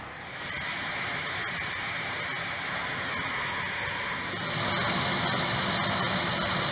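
Steady flight-line machinery noise: an even hiss with faint high whining tones, growing a little louder about five seconds in.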